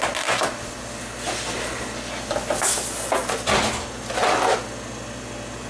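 Red latex balloon being blown up by mouth and then handled: a few short puffs of breath into the balloon and rubbing of the stretched rubber under the hands, with a soft thump near the middle.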